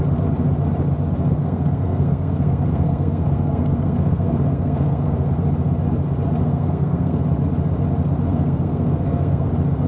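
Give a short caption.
An engine running steadily: a low, even rumble with a constant hum and no change in level.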